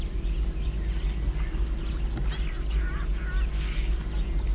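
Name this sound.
bird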